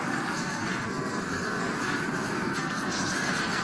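Roofing torch flame burning steadily, a continuous even rushing noise, as it heats the bitumen cap sheet flashing at the angle change to melt it onto the roof.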